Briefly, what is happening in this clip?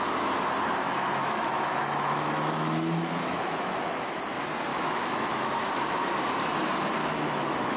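Busy town-street traffic dominated by diesel double-decker buses running and passing close by.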